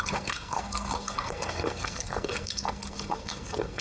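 Wet eating sounds of spicy snails: quick sucking, slurping and lip smacks as the meat is pulled from the shells, in a dense, irregular run of short clicks and smacks.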